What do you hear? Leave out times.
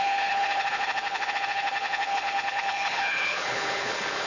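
Handheld router starting up.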